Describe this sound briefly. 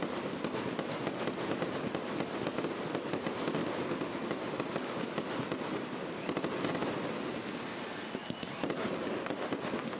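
Fireworks display going off in a dense, continuous barrage: many overlapping bangs and crackles from bursting aerial shells and ground-fired comets, with no break.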